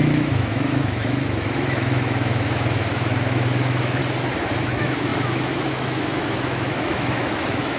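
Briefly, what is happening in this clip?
Muddy floodwater from a flash flood rushing in a wide torrent, a steady even noise.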